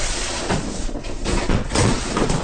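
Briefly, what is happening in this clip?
Cardboard shipping box tipped onto its side and plastic-wrapped high chair parts pulled out of it: irregular knocks and bumps with cardboard scraping and plastic crinkling.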